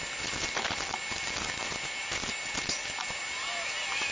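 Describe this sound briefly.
A cluster of sharp clicks and light clatter as thin cut-out scroll pieces are set down and shifted on a clear acrylic panel, with a few scattered taps after it, over a faint steady hiss.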